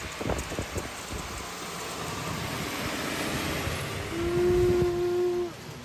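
Garbage truck at work: a quick run of cracks and crunches, then steady rumbling, with a single steady tone held for about a second and a half near the end.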